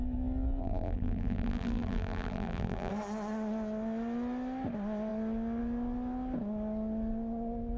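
Škoda Fabia rally car's engine at full throttle, its pitch climbing through the gears. After a brief lift around two and a half seconds in it accelerates hard again, with two sharp upshifts about four and a half and six and a half seconds in.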